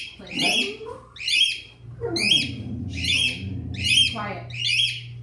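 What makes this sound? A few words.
cockatiel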